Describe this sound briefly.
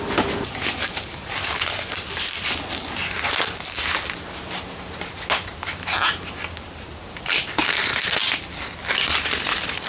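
Hands cleaning and working on a bicycle. A rag rubs the frame.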